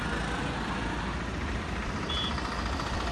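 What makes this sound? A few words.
traffic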